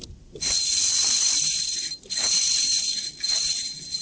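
Drag of an ultralight spinning reel buzzing in high-pitched bursts as a hooked fish runs and pulls line off against it, in three long runs with short pauses, the first lasting about a second and a half.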